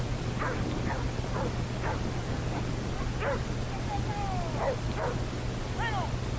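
Dog yipping and whining faintly: about a dozen short, high calls scattered through, some sliding down in pitch.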